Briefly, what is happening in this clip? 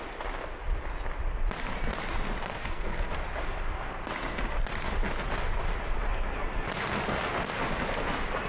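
Aerial fireworks display.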